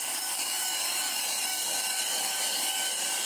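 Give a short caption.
AGARO 800W handheld mains vacuum cleaner running at full power with a steady whine while its nozzle sucks debris off a carpeted car floor mat.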